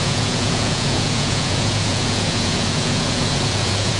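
Steady, loud din of factory machinery running on a rifle plant's shop floor, with a low hum under it.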